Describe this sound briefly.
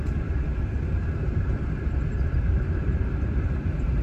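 Steady low rumble of a car's engine and tyres on the road, heard from inside the cabin while driving.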